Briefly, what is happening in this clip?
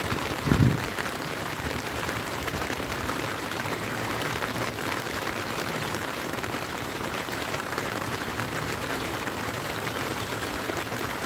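Steady rain falling on the lake and on an umbrella overhead. A few dull low thumps come through.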